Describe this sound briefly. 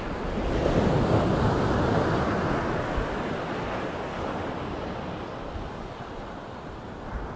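Ocean surf: waves breaking and washing in, the roar rising and falling in slow swells.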